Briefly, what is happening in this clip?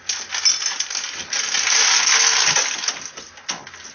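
Mark 7 motor-driven 650 progressive reloading press cycling smoothly while processing 9mm brass: repeated clicks and metallic clinks of cases and the press.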